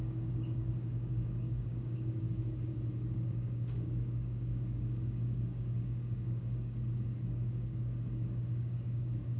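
Steady low hum of an unattended room, with no events beyond a faint tick about three and a half seconds in.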